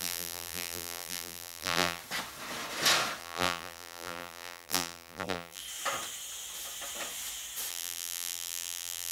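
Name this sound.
spray can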